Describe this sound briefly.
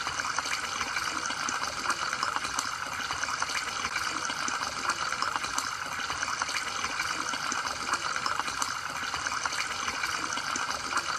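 Aquarium filter running: a steady bubbling, trickling rush of water with many small pops.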